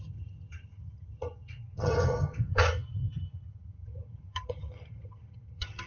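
A steel plate used as a lid is lifted off an aluminium cooking pot with a scrape and a ringing metallic clang, about two to three seconds in. Before and after it come a few sharp clinks of metal utensils against the pot.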